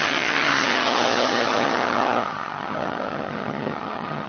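Peugeot 406 Coupé V6 passing close by at speed, its engine and tyre noise peaking as it goes past and then fading as it drives away. Its engine note holds steady, then drops about two and a half seconds in.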